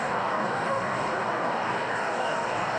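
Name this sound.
birds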